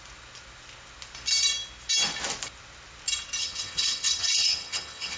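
Stainless steel bolt and its hardware clinking against metal pipe as the bolt is fitted into a freshly drilled mounting hole. Several bunches of short metallic clinks that ring briefly, the busiest and loudest near the end.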